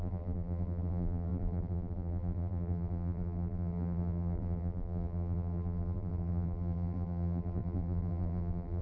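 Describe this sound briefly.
A 1996 Honda CMX250C Rebel's air-cooled 234 cc parallel-twin engine running steadily while cruising.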